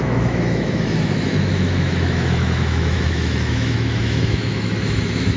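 A vehicle engine running steadily, a low, even hum.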